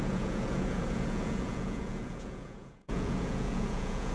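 Steady low background hum with a few droning low tones, fading and breaking off for a moment about two and a half seconds in, then coming back at the same level.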